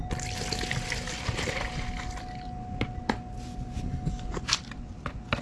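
Liquid soft top cleaner poured from a plastic bottle into a plastic measuring container, a splashing pour of about two seconds, followed by a few light knocks as the bottle is set down.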